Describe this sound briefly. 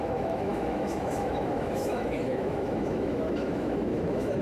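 Running noise of a Rinkai Line 70-000 series electric train heard from inside the carriage while under way: a steady rumble of wheels on rails, with a few faint ticks.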